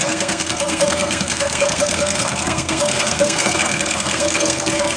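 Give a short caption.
Wire whisk beating egg yolks with mustard and vinegar for mayonnaise in a stainless steel bowl: a rapid, steady clatter of the whisk wires against the metal, over a faint steady tone.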